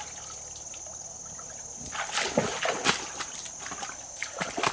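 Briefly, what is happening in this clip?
Irregular bouts of splashing and sloshing in shallow water, with a steady high-pitched insect drone throughout.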